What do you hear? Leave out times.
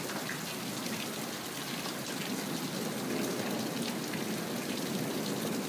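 Steady rain with rolling thunder, with a few sharp drip clicks.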